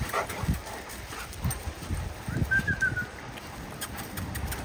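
Pack of Rottweilers scuffling and jumping for a stick, with dull thuds and a brief high whine about halfway through.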